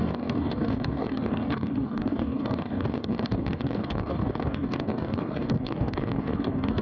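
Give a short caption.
Wind rushing over a bicycle-mounted camera's microphone along with road bike tyres rolling on asphalt at about 45–50 km/h, a steady noise with many small ticks and rattles scattered through it.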